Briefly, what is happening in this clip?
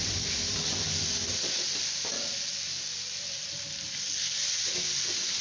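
Chopped shallots, garlic and chilli sizzling in hot oil in a wok while a metal spatula stirs them.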